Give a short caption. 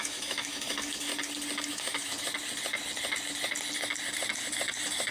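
Twin-cylinder, single-acting, rotary-valve model steam engine running steadily: a quick, even beat of sharp steam chuffs and clicks over a steady hiss.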